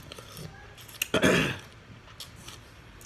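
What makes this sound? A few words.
throat clearing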